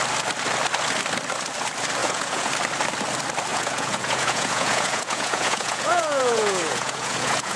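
Water pouring down a metal fish-stocking chute with live rainbow trout, a steady loud rush of splashing water. About five and a half seconds in, a short falling voice-like cry.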